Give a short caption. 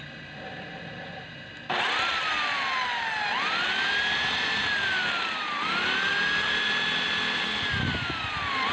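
Handheld electric drill boring into steel angle iron with a freshly sharpened twist bit.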